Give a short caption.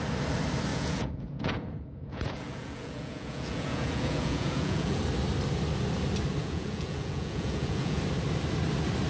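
Steady road and engine noise inside a moving vehicle's cab while driving along an open highway.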